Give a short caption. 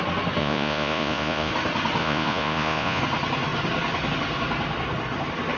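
A steady mechanical running noise with a low hum, unchanging throughout.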